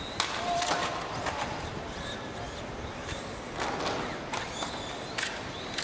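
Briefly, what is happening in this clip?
Small remote-control toy cars running on a hard outdoor court, with rolling-wheel noise and several sharp knocks.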